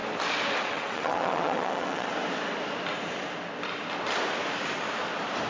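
Ice hockey game in a rink: a steady noisy hubbub of the arena with a few sharp knocks from play, the loudest about half a second in and about four seconds in.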